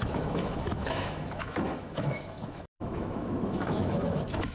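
Skateboard wheels rolling over rough concrete with a steady rumble, broken by several sharp clacks of the board hitting the ground. The sound drops out for an instant about three seconds in, then the rolling picks up again.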